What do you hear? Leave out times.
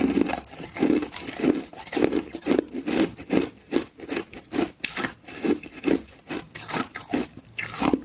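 A person biting and chewing granular, crushed ice moulded into a flower shape, held right at the mouth.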